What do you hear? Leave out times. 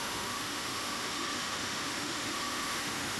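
Band sawmill cutting through a mahogany cant.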